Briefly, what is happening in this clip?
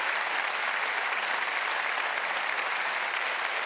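Studio audience applauding, a steady dense clapping that holds on without a break.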